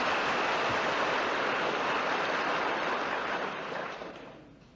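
Audience applauding, a dense clatter of many hands that breaks out suddenly, holds, then dies away about four seconds in.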